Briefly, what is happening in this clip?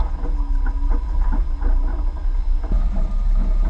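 Jeep driving slowly over a bumpy dirt off-road track: steady low engine and drivetrain rumble, with a few sharp knocks as it goes over the rough ground.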